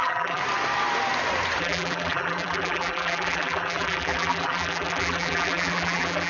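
Large arena audience applauding steadily, with some cheering.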